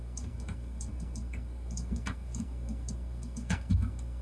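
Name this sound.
computer mouse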